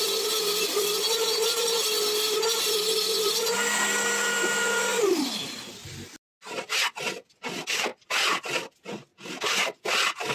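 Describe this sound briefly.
Homemade table saw, its blade and motor set in a plywood box, running with a steady whine while a strip of wood is ripped on it, the sound changing in places as the wood is fed through.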